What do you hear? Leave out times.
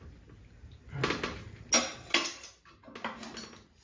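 Dishes and utensils clinking and knocking on a large metal serving tray: a sharp knock as a bowl is set down.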